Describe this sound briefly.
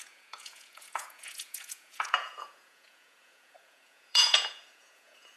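Wooden spoon scooping rice and tapping and scraping against ceramic bowls and a plate: scattered light knocks and clinks.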